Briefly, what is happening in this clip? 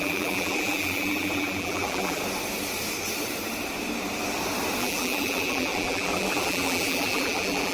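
E235 series 1000 electric train pulling out of the station: a motor whine that slowly climbs in pitch over the rumble of the passing cars, with wheels clicking over rail joints.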